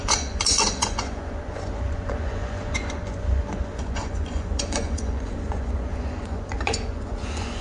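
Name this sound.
iron handle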